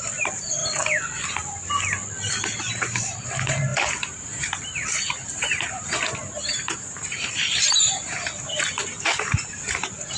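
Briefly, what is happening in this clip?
Birds calling and chirping, with many short calls and a few higher chirps, over a steady high-pitched whine. Frequent light clicks run through it, in keeping with footsteps on the footpath while walking.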